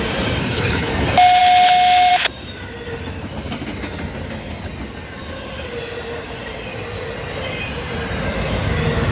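Double-stack intermodal freight cars rolling past with a steady rumble of steel wheels on rail. About a second in, a single loud, steady high-pitched squeal sounds for about a second and cuts off suddenly, typical of a wheel flange squealing against the rail.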